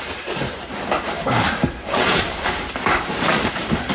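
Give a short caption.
Cardboard box being opened by hand: flaps scraping and rustling.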